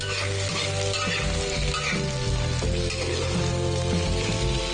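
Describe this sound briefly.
Eggplant slices and onion rings sizzling in oil in a pan while a spatula stirs and scrapes them.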